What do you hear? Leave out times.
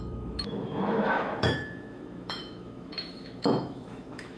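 Glass beer bottles clinking and knocking as they are handled and filled during bottling.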